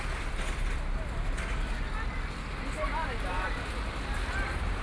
Renmin Road, Shanghai - street sound
Walk from the subway station near the old community near, Traffic Sound, Binaural recording, Zoom H6+ Soundman OKM II